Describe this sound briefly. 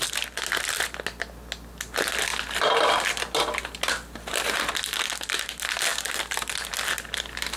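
Foil Oreo cookie packets crinkling and crackling as they are handled and torn open by hand.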